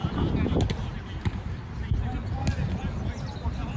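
Wind rumbling on the microphone, with a few sharp thuds of a football being kicked or bouncing on artificial turf, the loudest about two seconds in, and faint distant voices.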